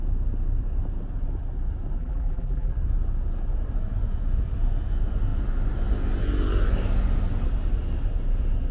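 Steady low rumble of street traffic. A motorcycle passes close by about six and a half seconds in, its engine getting louder and then fading away.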